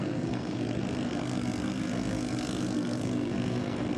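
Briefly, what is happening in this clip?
Racing ketinting longtail boats' small 6–7 horsepower engines running flat out at high revs, a loud steady engine note.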